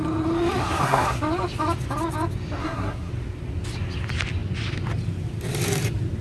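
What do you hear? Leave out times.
Broody bantam Silkie hen calling from the nest as a hand reaches under her: a drawn-out wavering call.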